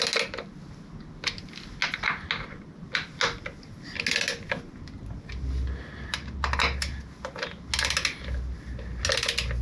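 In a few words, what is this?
ratchet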